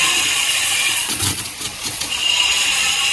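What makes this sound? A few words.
scraping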